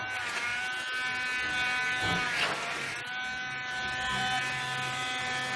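Electric immersion hand blender switched on and running steadily as it purées vegetable soup to a creamy consistency. Its motor whine starts right at the beginning, dips slightly in pitch just after, and then holds steady.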